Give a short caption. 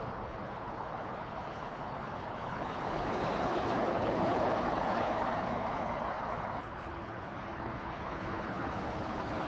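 Heavy lorries, among them Scania tractor units, driving past with diesel engine and tyre noise over steady road traffic.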